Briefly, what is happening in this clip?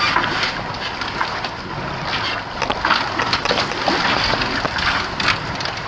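Steady rush of wind and water aboard a sailboat under way, with frequent short clicks and knocks from lines, hardware and gear being handled on deck.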